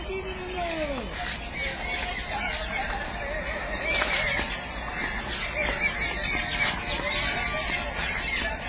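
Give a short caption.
Many birds chirping at once, their short high calls overlapping continuously.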